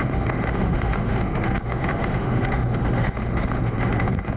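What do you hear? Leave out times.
Mountain bike riding over a rough, wet road, heard from a handlebar-mounted camera: steady wind buffeting on the microphone mixed with tyre and frame rumble, heaviest in the low end, cutting out briefly a couple of times.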